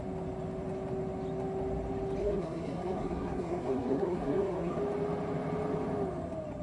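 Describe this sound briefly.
Heavy diesel engines working hard under load: a Scania coal-hauling road train climbing a slippery grade, with a wheel loader pushing it from behind because the truck cannot make the climb on its own.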